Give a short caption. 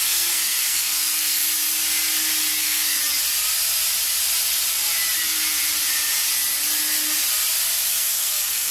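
Small handheld high-speed grinder trimming the rough edge of a fiberglass helmet shell.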